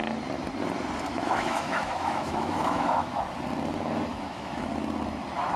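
Chevrolet Z71 pickup truck's engine running as the truck moves slowly, its pitch rising and falling.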